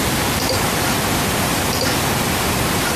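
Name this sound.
computer mouse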